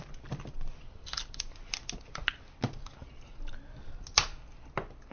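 Eating boiled crab and shrimp by hand: irregular sharp cracks and snaps of crab and shrimp shells being broken and peeled, with chewing between them.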